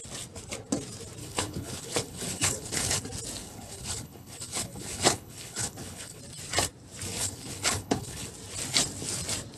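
Gloved hand kneading raw ground meat in a stainless steel bowl: irregular wet squishing and smacking as the mince is squeezed and turned.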